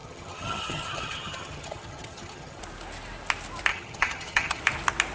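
Horse's hoofbeats at a trot on arena footing: sharp, even strikes about three a second, starting a little past the middle. A faint voice is heard earlier.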